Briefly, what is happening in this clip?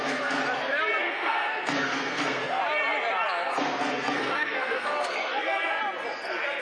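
Continuous talking over the noise of an indoor arena.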